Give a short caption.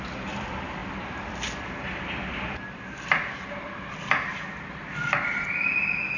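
A kitchen knife slicing through a red dragon fruit on a wooden cutting board.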